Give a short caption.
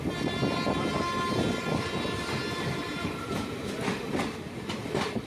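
A diesel-hauled passenger train of ICF coaches passing close by, with a steady rumble and the clickety-clack of its wheels over the rail joints.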